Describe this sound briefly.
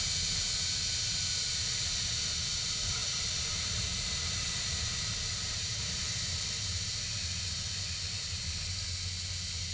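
Zipline trolley pulleys running along the steel cable, with wind noise: a steady hiss and low rumble with a faint whine that slowly falls in pitch.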